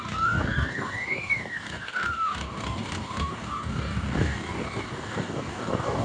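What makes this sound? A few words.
siren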